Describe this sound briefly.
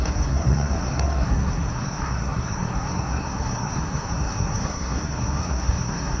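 Insects chorusing: a steady high-pitched trill with a row of regular chirps just below it, over a low background rumble.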